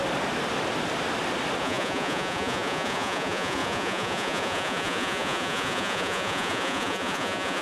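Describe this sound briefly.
Steady rushing noise of a waterfall's falling water, even and unbroken.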